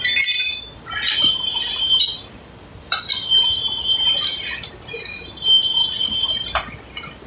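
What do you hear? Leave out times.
Heavy lathe cutting a large steel shaft.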